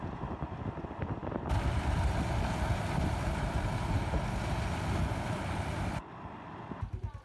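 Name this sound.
combine harvester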